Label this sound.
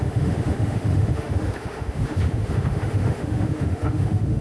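airliner cabin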